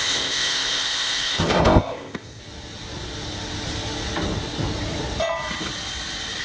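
Extrusion blow molding machine running with a steady hiss. A loud burst about one and a half seconds in is followed by a quieter stretch that builds back up, and a sharp knock comes about five seconds in, as the machine cycles.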